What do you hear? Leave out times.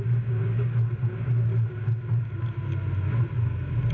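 Fiat rally car's engine heard from inside the cabin, run hard at high revs with the pitch stepping up and down through gear changes and lifts.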